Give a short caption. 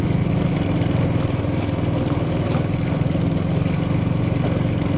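Small motor scooter engine running steadily while riding over a rough stone track.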